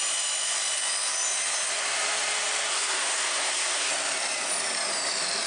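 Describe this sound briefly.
Evolution R210SMS mitre saw's multi-material blade cutting through a pine block.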